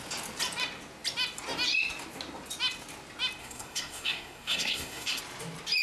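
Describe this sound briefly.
Small caged finches, hooded siskins and canaries, chirping and twittering in quick series of short high notes, with wings fluttering.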